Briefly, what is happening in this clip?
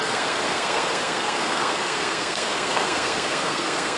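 Creek water rushing steadily over rocks, with a few sharp clacks and splashes of thrown stones hitting the water.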